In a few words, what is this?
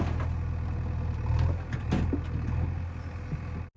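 backhoe loader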